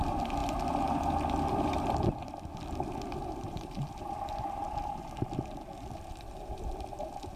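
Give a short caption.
Muffled underwater noise with bubbling and gurgling, picked up through an underwater camera.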